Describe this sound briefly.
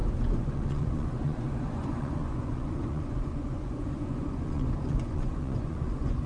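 Car engine and tyre noise heard from inside the cabin while driving at low speed.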